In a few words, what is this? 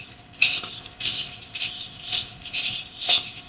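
percussion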